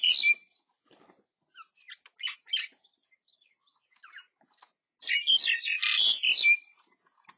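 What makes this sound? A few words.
bird flock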